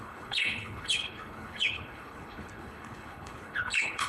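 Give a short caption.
Budgerigar giving short, sharp chirps.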